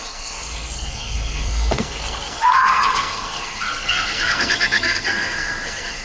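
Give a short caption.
Fox calls.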